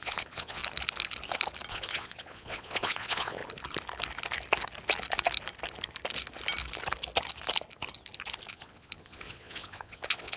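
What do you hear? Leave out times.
Dogs eating dry kibble mixed with pieces of beef, chicken breast and egg from a plate: continuous rapid crunching and chewing.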